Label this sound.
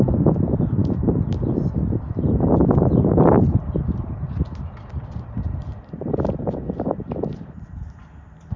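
footsteps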